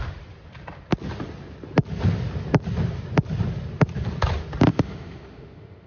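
Fireworks display: a rapid, uneven series of about ten sharp bangs with low rumbling between them, dying away near the end.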